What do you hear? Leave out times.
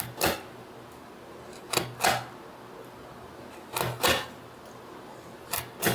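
A carving knife cutting into a walnut stool seat in single strokes.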